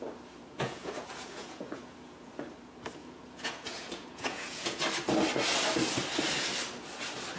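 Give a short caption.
Polystyrene foam packing blocks rubbing and scraping against cardboard and against each other as they are pushed into a cardboard TV carton.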